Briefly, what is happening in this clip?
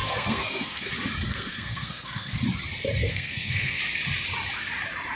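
A car driving past close by.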